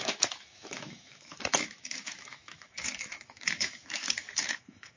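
Plastic gel pens clicking and rattling against each other and the tabletop as they are gathered by hand, in irregular light clicks and rustles.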